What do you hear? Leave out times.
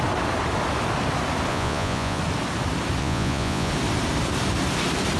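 Sea surf breaking on a beach: a steady rushing wash of waves.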